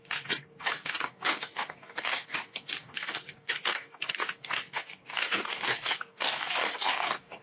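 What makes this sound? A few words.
plastic bag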